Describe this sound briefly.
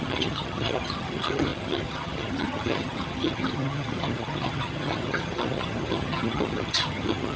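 Eating by hand from a paper food wrapper: scattered soft clicks and smacks of chewing and of fingers picking at grilled fish and rice on the paper.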